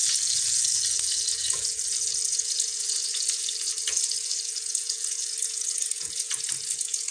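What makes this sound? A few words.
frying fish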